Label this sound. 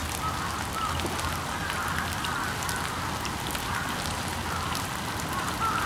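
duck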